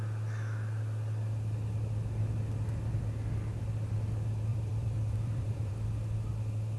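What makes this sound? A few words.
crow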